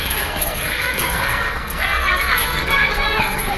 Daming St., West Dist., Taichung City - Class break time
Class break time, Primary school students